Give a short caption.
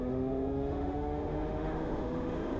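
KTM sport bike's single-cylinder engine accelerating through the gears.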